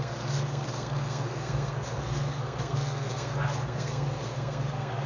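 A loud, evenly pulsing low machine hum, with plastic bags crinkling as a gloved hand handles bagged burger buns.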